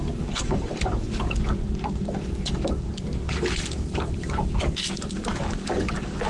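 A hooked speckled trout splashing at the surface beside a small boat as it is reeled in, with many short sharp clicks and knocks over a low steady background.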